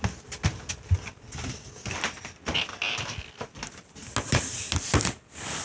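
Irregular knocks, bumps and rustles of a phone being handled and moved, with two louder knocks about four and a half seconds in.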